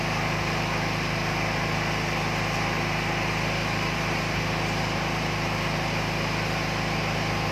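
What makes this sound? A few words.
mechanical hum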